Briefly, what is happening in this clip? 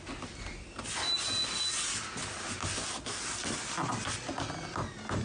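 Hands rubbing and smoothing a patterned paper panel down onto a cardstock album page.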